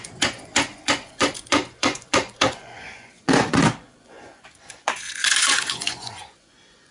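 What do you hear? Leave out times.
Claw hammer striking the handle of a flat screwdriver wedged between the coils of a large generator's frame, pounding a piece loose.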